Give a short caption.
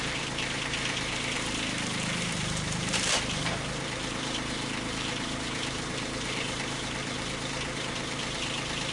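Engine running steadily to drive a hydraulic wood shearer, its pitch shifting several times as the ram works.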